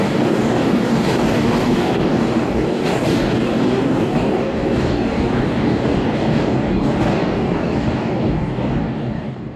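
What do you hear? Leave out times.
R160 subway train pulling out of the station, its traction motors whining in rising tones as it gathers speed. The rumble of the passing cars swells, with the wheels clicking over rail joints.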